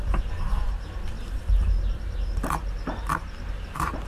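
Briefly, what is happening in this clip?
A kitchen knife slicing fresh red chilies on a wooden chopping board.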